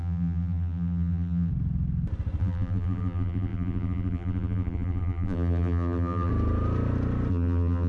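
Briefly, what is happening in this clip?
ATV (four-wheeler) engines running under way, the sound changing abruptly several times.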